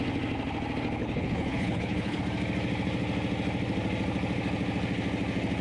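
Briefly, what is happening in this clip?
Chinese single-cylinder horizontal diesel engine running steadily after an electric start, with a dense even firing beat.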